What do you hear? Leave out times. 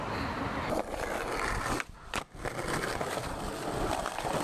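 Skateboard wheels rolling over concrete, with a few sharp knocks of the board.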